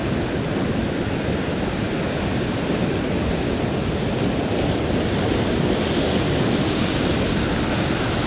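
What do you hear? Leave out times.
Ocean surf washing onto a sandy beach, a steady rush with wind buffeting the microphone and no distinct separate sounds.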